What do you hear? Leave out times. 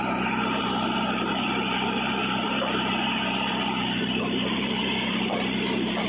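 Diesel engine of a JCB 3DX backhoe loader running steadily while the backhoe arm works, swinging and dumping loads of soil.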